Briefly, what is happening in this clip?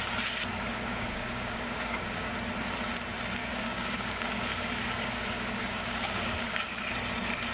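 Thin-sliced beef brisket sizzling and spattering in hot oil in a frying pan, turned with tongs, over a steady low hum. The sizzle changes abruptly a few times as batches change.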